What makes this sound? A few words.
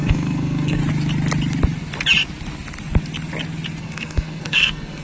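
animal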